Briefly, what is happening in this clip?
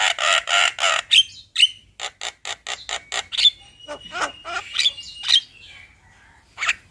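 Male Javan myna singing in full voice.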